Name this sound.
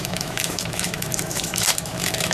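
foil wrapper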